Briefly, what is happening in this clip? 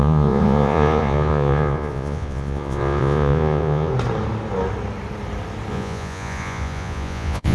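Supercar engines revving and accelerating past in a run of short clips, each rising in pitch through the gears.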